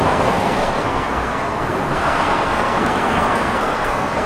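Steady outdoor background noise, an even rushing hiss over a low rumble, with a brief click at the very start.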